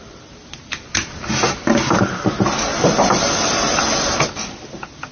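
A few sharp metal clicks as the atomizer is handled. Then, from about one and a half seconds in, crackling and a steady hiss for about two and a half seconds: the dual 28-gauge kanthal nano coils (0.47 ohm) of a Nimbus rebuildable atomizer sizzle as they fire on a mechanical mod while vapour is drawn through it. The sound stops sharply near the end.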